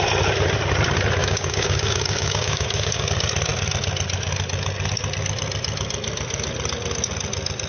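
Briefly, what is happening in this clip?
Harley-Davidson XL1200R Sportster's air-cooled 1200 cc V-twin running steadily at idle through an aftermarket OVER muffler.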